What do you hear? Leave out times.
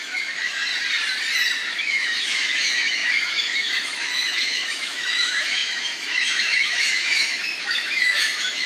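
Dense chorus of many rainforest birds calling over one another, full of squawks and squeals.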